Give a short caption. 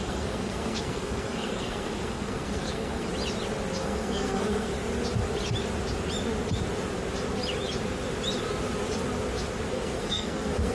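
Honeybees buzzing around a wooden hive, a steady faint hum whose wingbeat tones drift up and down.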